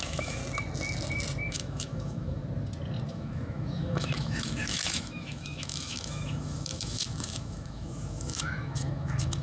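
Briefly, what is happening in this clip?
A flat file's edge scraping fresh paint and film off the metal cylinder mounting flange of an air compressor crankcase: scattered short, sharp scrapes and crackles.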